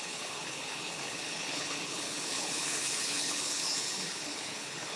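Philips Turbo Compact TC535 cylinder vacuum cleaner running steadily: a continuous rush of air with a faint thin high whine from the motor.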